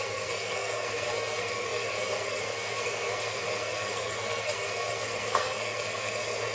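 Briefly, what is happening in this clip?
Electric stand mixer running steadily, its whisk beating eggs and sugar until pale and fluffy. A few knocks on the counter come through.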